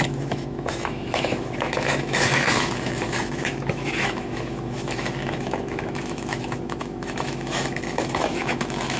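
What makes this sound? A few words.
paper bag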